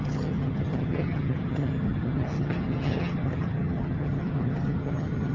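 Steady low hum with a few faint clicks and taps.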